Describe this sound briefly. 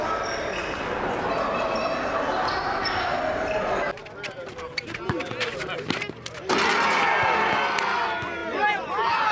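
Basketball game sound in a gym hall: a crowd of spectators yelling and cheering over a bouncing ball.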